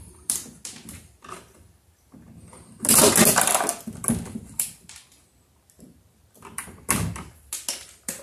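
Hand pliers and electrical wires clicking and scraping against a plastic electrical box as the wires are worked, with a louder scraping rustle about three seconds in and another cluster of clicks near the end.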